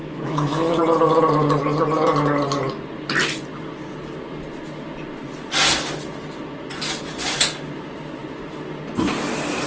401 South Lucas Street - Early morning bathroom routine